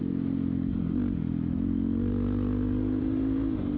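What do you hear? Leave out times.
Enduro dirt bike engine running hard under throttle.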